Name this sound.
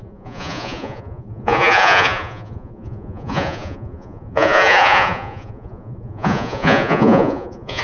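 scraping tool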